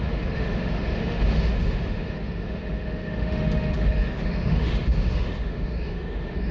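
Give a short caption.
Scania K230UB bus's rear-mounted five-cylinder diesel engine pulling the bus along, heard from inside the saloon.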